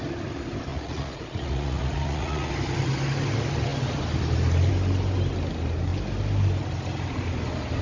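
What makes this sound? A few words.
street traffic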